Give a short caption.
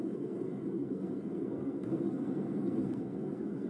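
Hand hammer striking a red-hot file blank on an anvil, forging it down into a knife blade.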